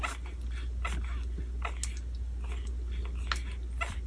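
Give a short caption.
Twelve-day-old puppies nursing, with faint, irregular little squeaks and suckling smacks over a steady low hum.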